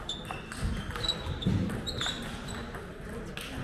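Table tennis rally: the ball clicking off the bats and the table in a quick series, with shoes squeaking briefly on the hall floor.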